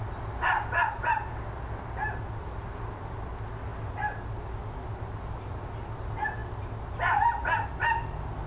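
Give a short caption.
Dogs barking repeatedly.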